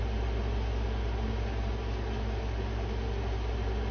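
A steady low mechanical hum with a faint even hiss over it.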